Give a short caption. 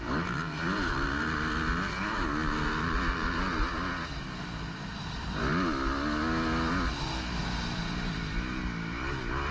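Motocross bike engine revving up and down repeatedly as it is raced, heard from the rider's helmet, with rushing wind noise and knocks and clatter over the rough track.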